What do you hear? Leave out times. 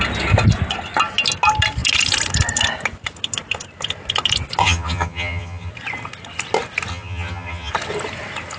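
Potato rolls deep-frying in hot oil in a wok.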